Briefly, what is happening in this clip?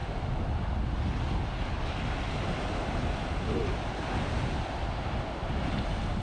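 Small ocean waves breaking and washing up a sandy beach in a steady surf, with wind buffeting the microphone.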